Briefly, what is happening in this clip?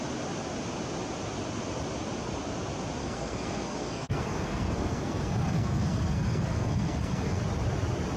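Water pouring over a low river weir: a steady rush of white water.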